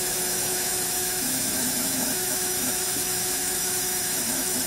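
CO2 vapor from a mini-bulk tank purging through a T-fitting at about 5 psig: a steady, even hiss of escaping gas with a faint steady tone underneath.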